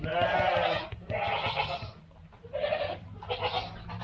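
A goat bleating four times: a long bleat, a second just after, then two shorter ones.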